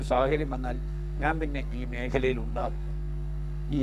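A man talking over a steady low electrical mains hum in the recording. The hum is heard alone in a short pause near the end.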